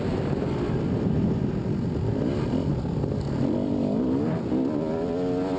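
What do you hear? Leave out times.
1998 Kawasaki KX250 single-cylinder two-stroke engine at race pace, revving up and dropping back again and again as the rider works the throttle and gears.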